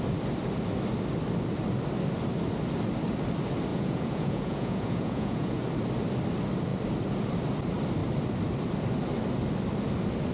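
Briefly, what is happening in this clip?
The Horseshoe Falls roaring, a loud, steady rush of falling water, with wind on the microphone.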